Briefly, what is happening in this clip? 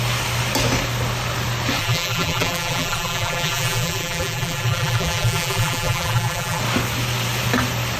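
Chinese kangkong (water spinach) stir-frying in a metal wok: a steady sizzle as the greens are tossed and turned.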